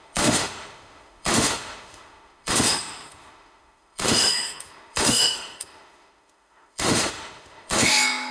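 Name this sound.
rifle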